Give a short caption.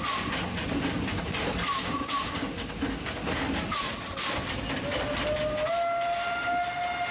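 Small metre-gauge steam locomotive working at low speed, heard from its cab.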